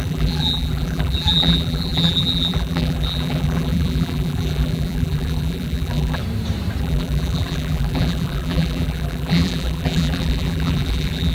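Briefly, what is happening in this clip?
Covered hopper cars of a freight train rolling past at low speed: a steady low rumble of steel wheels on the rails.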